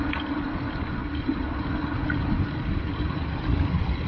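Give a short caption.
Busy city road traffic heard from a bicycle: a steady drone of engines and tyres.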